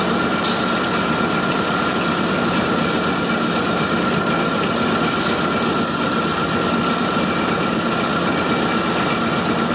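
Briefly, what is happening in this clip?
Vibratory pile hammer driving steel sheet piles: a steady, dense mechanical rattle and buzz with a constant high whine.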